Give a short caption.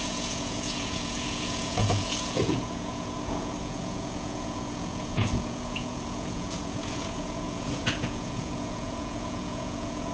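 Chicken sizzling in a frying pan over a steady fan hum.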